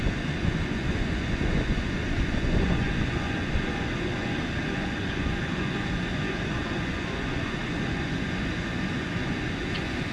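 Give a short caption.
LIRR M7 electric train standing at the platform, its onboard equipment giving a steady hum and hiss with a heavy low rumble.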